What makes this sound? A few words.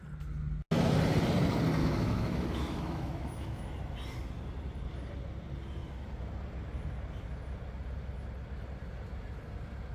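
fire truck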